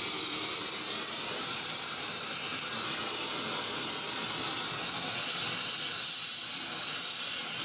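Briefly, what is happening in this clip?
Propane gas torch burning steadily with an even hiss, heating a copper model-locomotive boiler to silver-soldering temperature.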